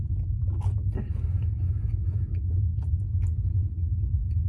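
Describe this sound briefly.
A person chewing and biting French toast sticks close to the microphone, with many short mouth clicks and smacks. A steady low hum runs underneath.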